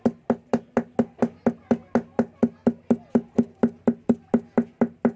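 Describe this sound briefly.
Claw hammer beating the paint-stiffened bristles of an old paintbrush against a stone slab to break up the dried paint.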